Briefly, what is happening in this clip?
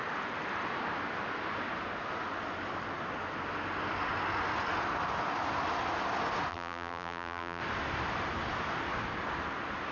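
Airbus A350-900's Rolls-Royce Trent XWB jet engines at takeoff power as the airliner lifts off and climbs away, a steady noise heard from a distance.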